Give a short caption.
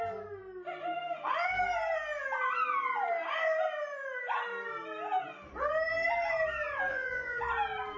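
Two dogs, a yellow Labrador and a brown poodle, howling together with a man howling along.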